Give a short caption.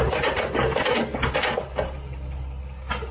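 Heavy machinery engine running.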